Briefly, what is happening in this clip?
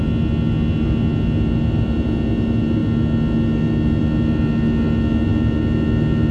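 Cabin noise of a Boeing 737-800 climbing out after takeoff: the steady loud rumble of its CFM56-7B jet engines and the air rushing past the fuselage, with several steady humming tones over it.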